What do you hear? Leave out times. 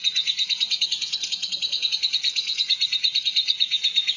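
Lovebird giving its long 'ngekek' chatter: a fast, continuous run of high chirps. It keeps going in long stretches with only a few brief breaks.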